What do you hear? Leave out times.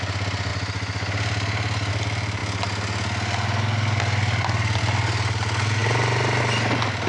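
Polaris ATV engine running steadily at low revs in low-range all-wheel drive as it crawls over rocks, with gentle swells of throttle and a few sharp knocks.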